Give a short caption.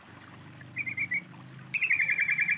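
Yellow-vented bulbul (trucukan) calling.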